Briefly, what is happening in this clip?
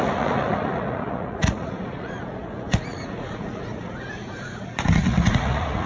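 Fireworks display.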